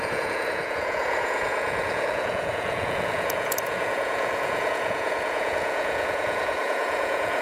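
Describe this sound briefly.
Radio-controlled construction models running with a steady engine-like drone.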